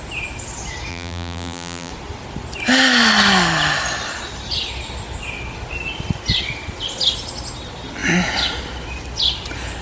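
A woman's long, breathy sigh, falling in pitch, about two and a half seconds in. Faint bird chirps come and go in the background.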